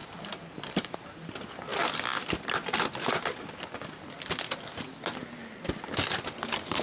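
Cardboard Advent calendar box being handled and turned over: irregular clicks, taps and short rustles of card, with a sharper click about three seconds in and another about six and a half seconds in.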